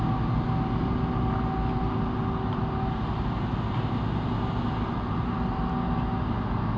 Alyth - Bonnybrook - Manchester, Calgary, AB, Canada - Industrial district